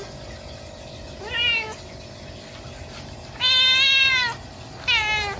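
Domestic cat meowing four times. The third call is the longest and loudest, and the last falls in pitch. These are the calls of a cat that has spotted a stink bug in the house.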